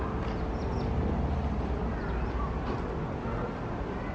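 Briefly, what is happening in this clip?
Outdoor ambience: a steady low rumble with scattered short, high bird chirps.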